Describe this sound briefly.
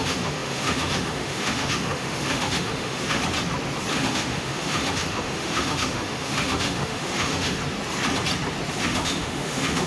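Paper cup forming machine with a hot-air sealing unit running in production, its mechanism giving a loud, steady, rapid rhythmic clatter of repeated strokes.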